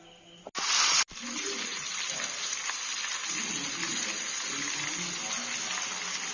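Whole chicken sizzling steadily in hot oil in a pan: a dense, even frying hiss, preceded about a second in by a brief louder burst of hiss.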